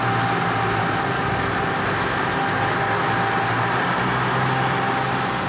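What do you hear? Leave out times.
Rotary railway snow blower (RhB Xrotmt 95403) at work clearing the track, its machinery running as a loud, steady mechanical noise while it throws snow.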